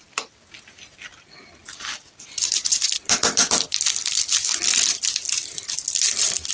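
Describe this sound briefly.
A lollipop's wrapper crinkling and tearing as it is pulled off by hand.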